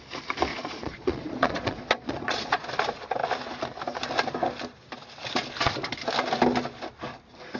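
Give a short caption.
Leather jacket rustling, with scattered small clicks and knocks from things being handled inside a car.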